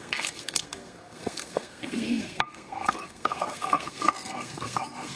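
Stone roller of a shil-pata grinding stone knocking and scraping on the stone slab as chopped onion and garlic are crushed into paste, with a sharp knock a little past halfway and then a run of quick knocks.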